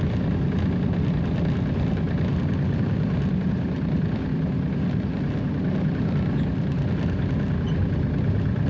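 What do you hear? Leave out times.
Hunslet narrow-gauge diesel locomotive's engine running steadily while the locomotive travels along the line, heard from the cab.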